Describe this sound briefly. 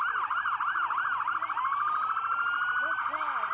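Several emergency-vehicle sirens sounding at once, slow rising-and-falling wails overlapping a fast warbling yelp.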